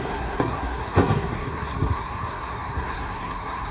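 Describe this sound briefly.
Automated side-loader garbage truck idling while its hydraulic arm lowers an emptied cart back to the ground, with a steady whine over the engine.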